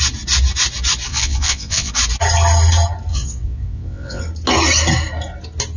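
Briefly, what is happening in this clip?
Lemon rind grated on a fine rasp grater.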